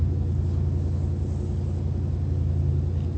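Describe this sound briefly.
Steady low hum of room background noise, with a faint high whine above it.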